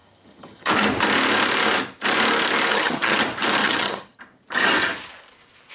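Cordless power driver running in three bursts, each one to two seconds long, as it backs out the bolts holding a cross tube to the vehicle's tub.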